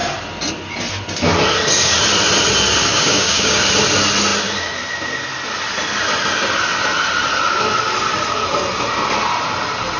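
Stick (shielded metal arc) welding on steel: after a few light taps of the electrode, the arc strikes about a second in and crackles and hisses loudly for about three seconds, then goes on more softly. A slowly falling whine runs under the noise in the second half.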